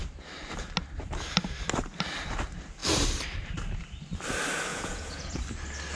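Hikers' footsteps on a trail, in hiking boots: irregular steps and scuffs, with a short loud rush of noise about halfway through.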